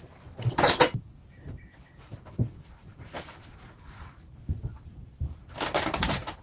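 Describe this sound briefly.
A cloth being wiped over glossy kitchen cabinet doors in short, irregular strokes, with light knocks and handling noises in between.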